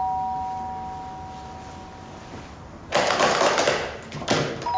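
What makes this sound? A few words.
doorbell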